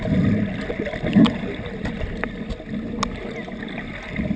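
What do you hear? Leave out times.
Muffled underwater water noise heard through a GoPro dive housing.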